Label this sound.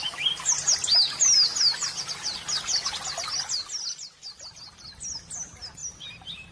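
birds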